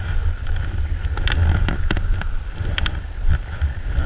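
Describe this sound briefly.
Skis sliding and scraping over packed piste snow.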